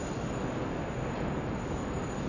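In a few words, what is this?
jet aircraft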